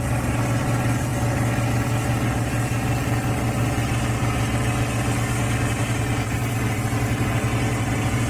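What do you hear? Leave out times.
Antique tractor engine running.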